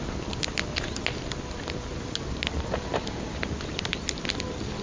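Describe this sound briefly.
Small wood campfire crackling, with irregular sharp pops.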